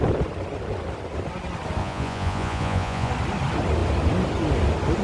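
Storm wind blowing across the phone's microphone: a steady rushing noise with gusty low buffeting.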